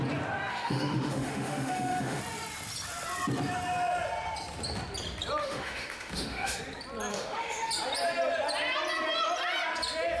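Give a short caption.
Basketball game in a sports hall: the ball being dribbled on the hardwood floor in an even beat, with players and spectators shouting.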